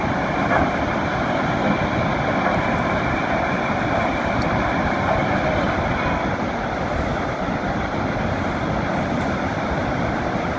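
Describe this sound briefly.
River water rushing out under the steel gates of a movable dam, spilling over the sill as steady white water.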